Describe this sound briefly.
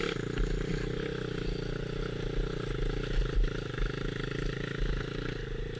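125cc pit bike engine running while riding a rough off-road track, with rattling and knocks from the bike over the bumps and deep buffeting on the microphone.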